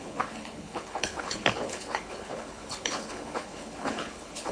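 Metal fork and spoon clinking and scraping against a glass bowl of noodle soup while eating: light, irregular clicks, a few a second.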